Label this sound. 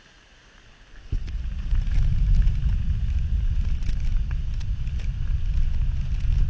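wind noise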